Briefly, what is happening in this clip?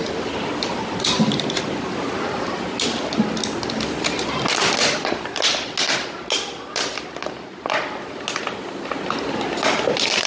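Thin plastic water bottle and a sheet of paper crinkling and crackling in the hands.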